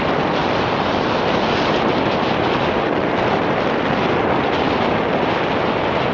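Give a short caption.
Steady wind rushing over the microphone of a helmet-mounted camera on a moving mountain bike, mixed with the rolling of its tyres on a gravel track.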